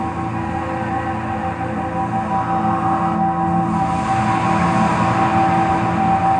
Room recording in a container studio with natural reverb and faint cicadas. Made with a Marantz PMD661 & a pair of DPA 4060s.
TX, USA